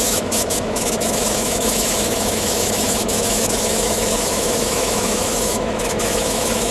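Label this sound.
spray gun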